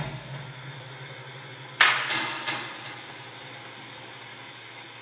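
Amplified knocks and scrapes from small objects handled on a table, among them a ceramic mug, heard over a steady low hum. The loudest knock comes about one and a half seconds in and rings on briefly; two smaller knocks come near the end.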